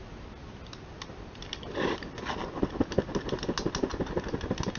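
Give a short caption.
Clicking and scraping close to the microphone from a climber's gear and hands on the rock.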